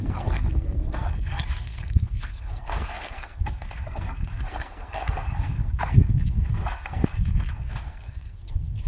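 Bare feet squelching and sloshing through shallow mud and water in irregular steps, over a constant low rumble.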